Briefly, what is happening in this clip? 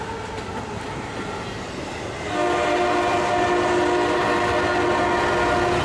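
Nathan K5LA five-chime horn on a Norfolk Southern Dash 9-44CW locomotive blowing long blasts in a horn show.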